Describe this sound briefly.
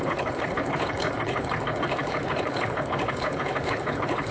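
Janome MC9000 computerized sewing machine stitching a decorative stitch at a steady speed.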